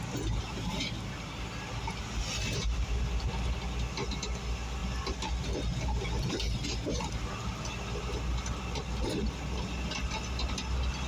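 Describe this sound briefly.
Engine and road noise from inside the cabin of a small vehicle driving along a rough concrete road, with frequent short rattles and knocks.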